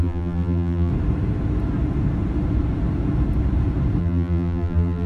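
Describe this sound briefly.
Steady low rumble of a Boeing 787-10's jet engines and rushing air, heard inside the cabin on final approach, with a steady hum running under it.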